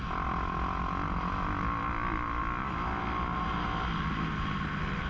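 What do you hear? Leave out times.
Kawasaki KX250F motocross bike's four-stroke single-cylinder engine running hard from on board, its pitch rising and falling continually as the rider revs and shifts.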